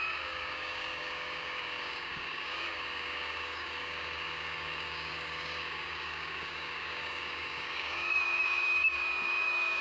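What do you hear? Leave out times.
Small electric motors and gears of a radio-controlled skid-steer loader whining as it drives and works its bucket in dirt, the pitch stepping up and down as the motors change speed, with a few short knocks.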